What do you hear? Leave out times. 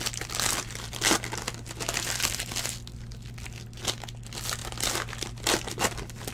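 Plastic trading-card pack wrappers crinkling and tearing in irregular bursts as packs are ripped open by hand.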